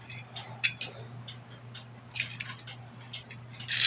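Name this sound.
chain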